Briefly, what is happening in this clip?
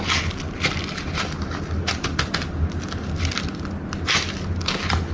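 Crushed Funyuns onion-ring chip crumbs crunching and rustling under the fingers as an egg-washed crappie fillet is pressed and coated in them, in a run of irregular short crackles.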